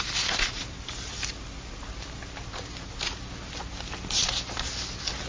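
Sheets of paper rustling and crinkling as they are picked up and handled, in short scattered bursts, over a faint steady low hum.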